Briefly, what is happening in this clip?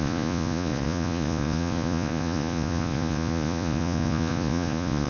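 Aquarium pump humming steadily, with water pouring and trickling as it circulates through the tank.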